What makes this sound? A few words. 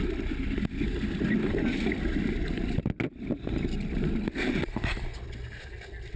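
water splashing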